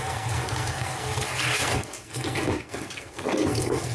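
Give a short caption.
Water running from a kitchen tap into a sink, with a few clinks and knocks of dishes.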